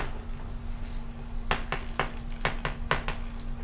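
Chalk striking and tapping on a blackboard as a word is written: a cluster of quick, sharp clicks in the second half, over a steady low hum in the room.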